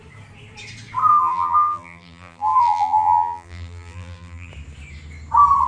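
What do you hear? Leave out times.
Zebra dove (perkutut) cooing.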